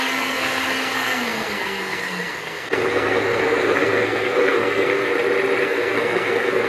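Silver Crest heavy-duty blender motor running steadily, whirling thick cake batter in its jar. Its hum steps down in pitch around one and a half seconds in, then about three seconds in it grows louder with a deeper hum.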